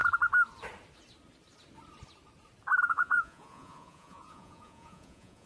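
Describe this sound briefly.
Zebra doves (perkutut) cooing.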